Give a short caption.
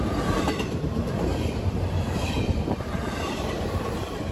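Intermodal freight cars rolling past at track speed: wheels clicking over rail joints in a steady, repeating rhythm, with a rumble underneath and some high wheel squeal.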